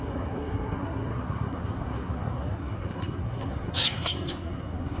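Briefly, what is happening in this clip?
Outdoor ambience: a steady low rumble and hiss.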